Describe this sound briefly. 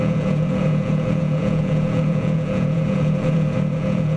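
Engines of a 35-foot Lightning performance boat running steadily at high speed, a constant drone with the rush of wind and churning water beneath it.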